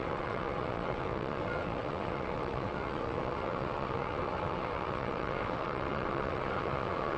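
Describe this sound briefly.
Boeing 737 jet engines running at taxi power.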